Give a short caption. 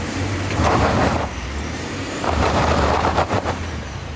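Pickup truck engine working in four-wheel drive, hauling a boat on its trailer up a wet, submerged boat ramp: a low steady rumble.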